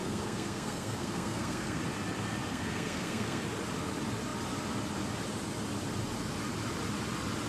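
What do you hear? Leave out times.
Sand washing plant running: a bucket-wheel sand washer, a vibrating dewatering screen and a conveyor give a loud, steady noise of machinery and wet sand slurry.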